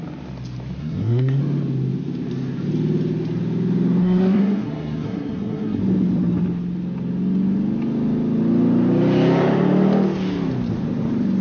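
2022 Dodge Charger Scat Pack's 392 (6.4-litre) Hemi V8 pulling under acceleration. Its note climbs and drops back several times and is loudest about nine seconds in, then falls away to a steadier cruise.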